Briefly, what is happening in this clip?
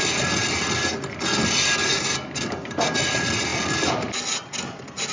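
Large spoked gear blank spinning on a manual lathe while a cutting tool turns its rim: a continuous scraping, rasping sound of metal being cut.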